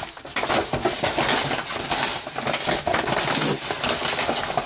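Handling noise: a dense run of rustling, clicking and crackling as baking soda is handled at a homemade clay volcano.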